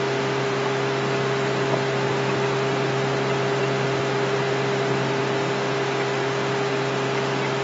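Steady electrical hum over a constant hiss, the recording's background noise.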